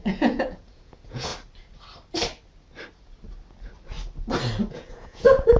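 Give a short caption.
Small dog making short, irregular breathy noises while being held and played with, with handling and bedding rustle.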